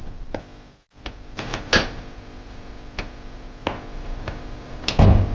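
Footsteps in hard shoes crossing a room, sharp separate clicks about half a second to a second apart. Near the end a door is handled, with a double knock and a heavier thud, the loudest sound.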